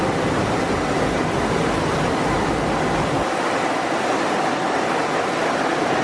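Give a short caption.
Steady running din of a PE extrusion coating production line: constant machinery noise with a few high steady whining tones.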